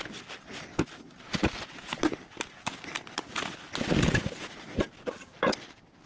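Hands knocking and pressing on an upturned metal tin to free a cast disc of solid crayon wax: several sharp knocks, the loudest a little over two seconds in, with rubbing and scraping of hands on the tin around four seconds in.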